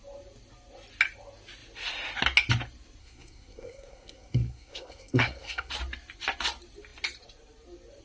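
Irregular clicks, knocks and a few dull thumps of hands working dough and a rolling pin on a marble rolling board, with bangles clinking on the wrist.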